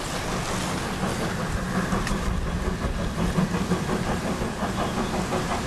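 Polish 0-6-0 tank steam locomotive PKP 4015 "Karel" working as it pulls away from a station, its exhaust running steadily and growing slightly louder as it approaches.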